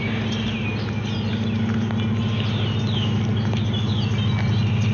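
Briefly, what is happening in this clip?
Union Pacific freight train approaching behind an SD70ACe and an SD70M diesel locomotive, their two-stroke EMD 710 V16 engines making a low, steady drone that grows steadily louder. Small birds chirp repeatedly over it.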